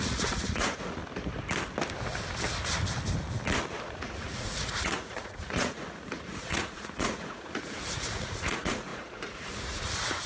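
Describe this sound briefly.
Pangu Fireworks 'Brasilian Box' (PM3007) 19-shot firework cake firing.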